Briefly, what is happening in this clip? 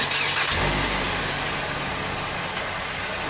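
A vehicle engine running steadily.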